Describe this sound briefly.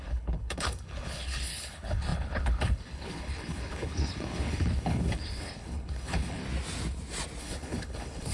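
Hands working the soft-top header rail and windscreen-frame latches of a 1969 MGB Roadster: scattered sharp clicks and knocks with creaking and rustling.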